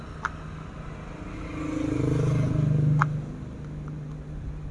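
An engine swells up about one and a half seconds in and fades away again about two seconds later, over a steady low hum. Two small clicks are heard, one near the start and one as the engine fades.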